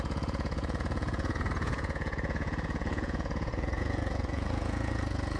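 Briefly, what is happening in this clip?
Suzuki motocross bike engine under riding, revving up and dropping back again and again as the throttle is worked, over a constant low rumble.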